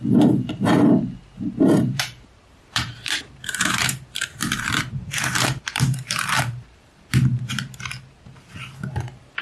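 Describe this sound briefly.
Small neodymium magnet balls clicking and snapping together as fingers press them into rows, with rubbing and rolling of the balls against each other and the tabletop. The clicks come fast and irregular, with a few short pauses.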